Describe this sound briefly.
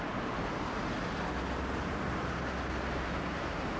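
Steady outdoor traffic noise.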